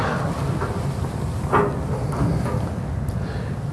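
Hinged sheet-metal front cover of a New Holland Roll-Belt 450 round baler being lifted open by hand. A short rubbing rush comes first, then a single short knock a little under two seconds in, with a few faint taps after it.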